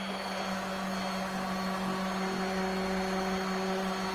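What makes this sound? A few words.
orbital sander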